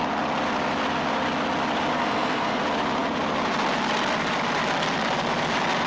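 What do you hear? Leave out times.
Ilyushin Il-14's Shvetsov ASh-82T radial piston engine running steadily on the ground, turning its propeller, with an even pulsing exhaust beat.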